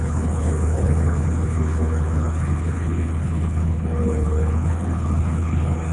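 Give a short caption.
Volvo EW160 wheeled excavator's diesel engine running with a steady low drone, and a wavering hydraulic whine that comes and goes as the boom is raised and swung out with the mowing bucket.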